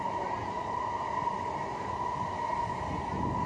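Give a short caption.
Electric train running along the tracks below, a steady rumble of wheels on rail with a constant whine over it.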